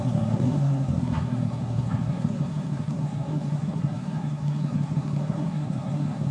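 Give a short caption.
Fourth-generation Nissan Maxima's V6 idling at the exhaust while it burns off a Sea Foam treatment.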